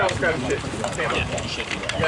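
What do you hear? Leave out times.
Rifle cartridges being pressed one by one into a polymer rifle magazine: several sharp clicks, irregularly spaced, with voices in the background.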